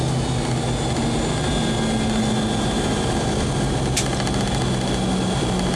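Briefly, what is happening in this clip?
Cabin noise of a DC-9-50 rolling out after landing: its Pratt & Whitney JT8D-17 turbofans run at low power with a high whine that slowly falls in pitch, over a steady low hum and rumble.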